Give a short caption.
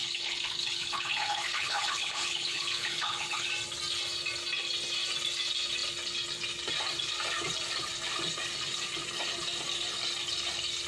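Hot cooking oil sizzling in an aluminium pot on an electric coil burner: a steady hiss.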